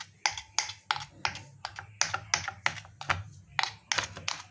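Metal fork pricking pizza dough in a dosa griddle, docking the base: its tines click sharply on the pan about three times a second.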